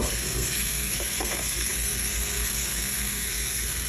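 Ground beef and diced vegetables sizzling steadily in a frying pan as it is seasoned, with a few light taps in the first second and a half.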